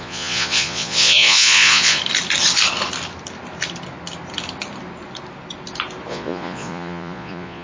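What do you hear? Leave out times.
A small wrapped piece of food being unwrapped by hand.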